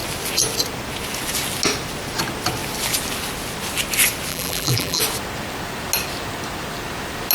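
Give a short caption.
A few scattered light clicks of metal hand-tool work on brass.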